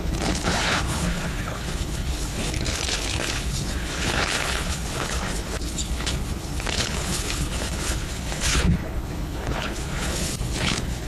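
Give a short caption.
Hands squeezing and crumbling a mound of cornstarch mixed with gym chalk chunks: a continuous, irregular crunching of the packed powder, broken by sharp crackles as the chalk pieces break apart.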